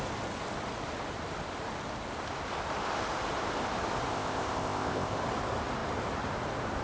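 Ocean waves breaking and washing over shoreline rocks: a steady rushing that swells a little about two and a half seconds in.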